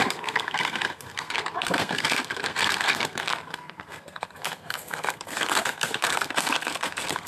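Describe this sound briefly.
A foil-lined plastic snack packet crinkling and crackling as it is cut open with scissors and handled.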